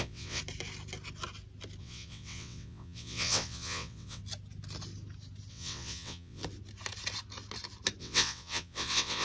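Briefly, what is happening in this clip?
Scissors snipping paper in quiet, irregular cuts, with paper rustling between them, over a steady low hum.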